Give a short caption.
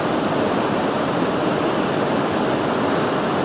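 Steady rush of river water flowing at a weir, an even noise without pauses or knocks.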